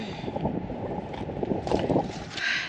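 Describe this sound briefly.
Wind rumbling on the camera microphone.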